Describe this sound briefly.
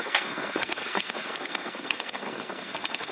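Steel wood chisel tapped with a wooden mallet and pushed by hand into the rim of a wooden wheel: irregular sharp knocks and taps, with the scrape of the blade cutting wood between them.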